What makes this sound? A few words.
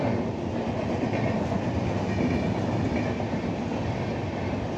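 passenger train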